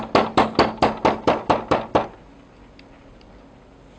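A hair stacker is tapped on the bench to even the tips of a clump of bull elk hair: about a dozen quick, sharp knocks, roughly five a second, stopping a little after two seconds in.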